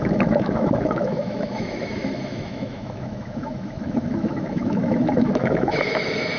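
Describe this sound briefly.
A scuba diver's exhaled bubbles rushing out of the regulator, heard underwater.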